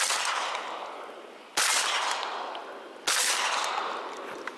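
Three shotgun shots about a second and a half apart, each trailing off in a long echo.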